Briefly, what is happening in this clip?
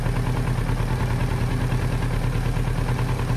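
Motorcycle engine running, heard from a camera mounted on the front of the bike.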